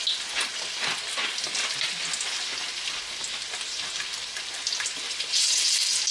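Hot oil sizzling steadily with scattered crackles and pops as beer-battered green beans deep-fry, with a brief louder rush of hiss near the end.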